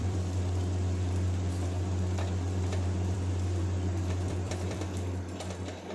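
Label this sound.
hum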